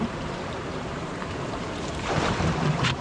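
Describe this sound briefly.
Rushing whitewater of a river rapid as a canoe runs toward a falls, a steady wash of water noise.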